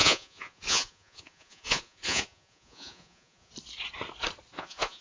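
A sheet of drawing paper being torn along its edges in a series of short rips.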